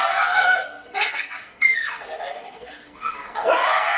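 Loud laughter with high-pitched squeals in short bursts, one squeal falling sharply in pitch about two seconds in.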